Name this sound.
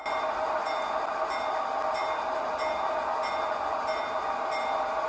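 locomotive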